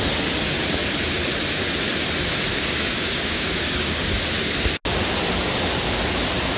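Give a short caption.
Waterfall pouring over rock ledges into a pool, heard up close as a steady, loud rush of water.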